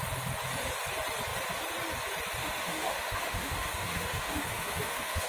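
Fire engine running steadily close by: a dense steady hiss over an uneven low rumble, the rumble growing louder near the end.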